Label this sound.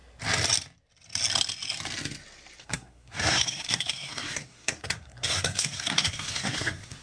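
toy car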